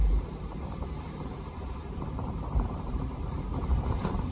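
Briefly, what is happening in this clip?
Road noise inside a moving car.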